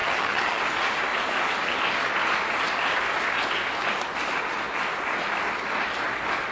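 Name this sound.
crowd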